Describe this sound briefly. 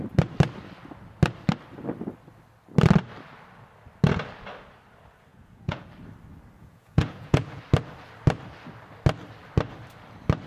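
Daytime fireworks display.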